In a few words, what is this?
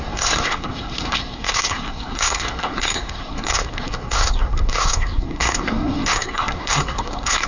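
ratchet wrench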